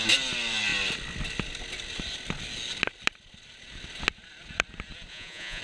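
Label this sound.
dirt bike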